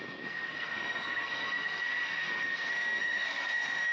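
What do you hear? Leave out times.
Lockheed C-5M Galaxy's four turbofan engines on landing approach, passing low with gear down.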